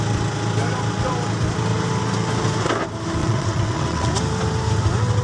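Motorcycle engine of a tricycle running steadily, heard from inside its sidecar, with a steady hiss of tyres on the rain-wet road.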